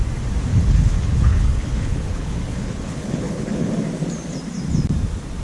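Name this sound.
kindling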